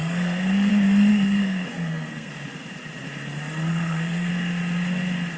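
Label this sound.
car engine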